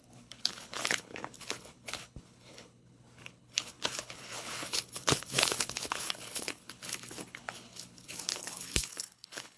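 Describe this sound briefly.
Plastic wrapping on a VHS tape being crinkled and torn off by hand, irregular crackling with louder tearing spells.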